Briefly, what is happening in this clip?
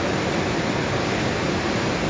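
Pacific Ocean surf breaking offshore and washing up a sandy beach on an incoming tide: a steady, unbroken wash of churning waves.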